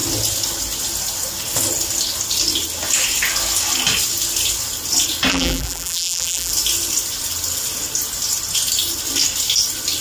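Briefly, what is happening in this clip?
Water running and splashing onto a wet floor as a metal mesh cooker-hood grease filter is rinsed under it, washing off degreaser foam. There are a few dull knocks along the way.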